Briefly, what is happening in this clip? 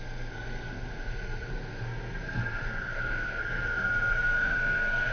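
Offshore platform crane's machinery running with a steady high-pitched whine over a low hum.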